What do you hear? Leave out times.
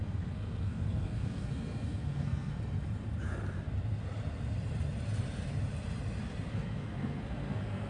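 Double-stack intermodal freight train's loaded well cars rolling past close by: a steady heavy rumble of steel wheels on rail.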